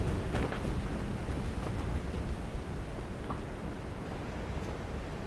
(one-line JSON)
{"title": "Brakel, Germany - Plastic Greenhouse at Night", "date": "2018-09-22 01:21:00", "description": "01:30 inside a 4x3 meter greenhouse made of plastic sheeting. Microphone placed on the ground on a small tripod approximately 0.5 meters in from the entrance.\nThe location of the greenhouse is at a family friends house in the immediate area. I didn't geo locate the exact spot for privacy reasons.\nRecorded with a Zoom h5 XYH-5 Capsule.", "latitude": "51.65", "longitude": "9.14", "altitude": "158", "timezone": "GMT+1"}